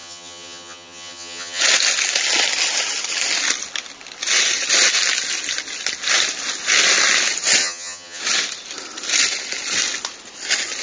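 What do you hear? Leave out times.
Footsteps crunching and rustling through dry fallen leaves and low undergrowth, at an irregular pace.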